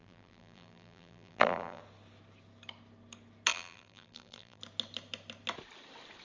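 Dishes and metal cutlery clattering: two loud clanks that ring on, then a quick run of lighter clinks.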